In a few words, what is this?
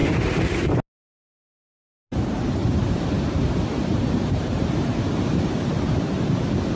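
floodwater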